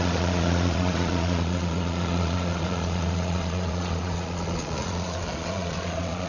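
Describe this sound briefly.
Kubota DC-70 Plus combine harvester running steadily as it harvests standing corn: a steady, loud hum of its diesel engine and working machinery.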